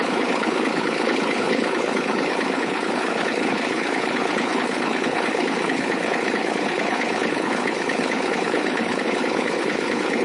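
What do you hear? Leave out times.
Hino 500 FM260JD truck's six-cylinder diesel engine idling steadily and noisily at its normal idle speed.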